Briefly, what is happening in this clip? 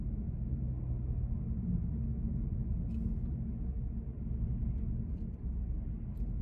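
A car being driven on a road, heard from inside the cabin.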